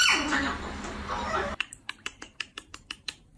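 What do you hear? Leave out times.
A small toy poodle puppy yapping.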